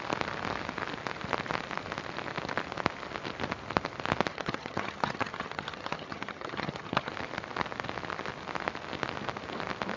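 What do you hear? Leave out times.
Steady rain falling, with a constant hiss and many close drops ticking sharply.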